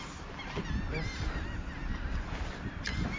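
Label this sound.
bird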